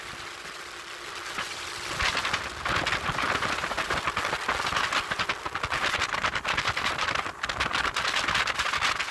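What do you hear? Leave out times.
Wind buffeting a phone's microphone in long gusts aboard a moving motorboat.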